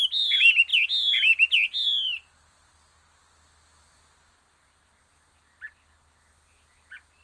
Hong Kong Trail Sec., Hong Kong - H021 Distance Post
The twenty-first distance post in HK Trail, located at the Southeast of Chi Fu Valley. Rarely closely recorded the duet of Chinese hwamei; You may also hear the busy traffic of Pokfualm Road in the open view.
港島徑第二十一個標距柱，位於置富山谷東南方。罕有地超近距離錄到野生畫眉的雙唱口; 由於位置開揚，也能聽到薄扶林道繁忙的交通。
#Bird, #Cicada